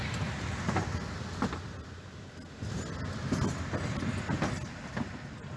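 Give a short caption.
4×4 jeep driving over a wooden-plank bridge, with its engine running and the cab rattling and knocking again and again throughout.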